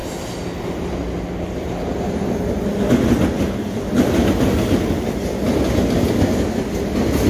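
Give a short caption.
Electric commuter train humming steadily at a station platform, a few steady tones over a low hum.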